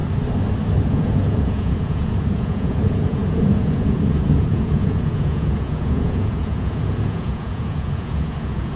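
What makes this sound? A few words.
thunder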